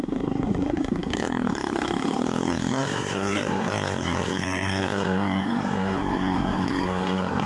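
Small motorcycle engine running with a broken exhaust. Its pitch dips and rises in the first half, then holds steady from about five seconds in.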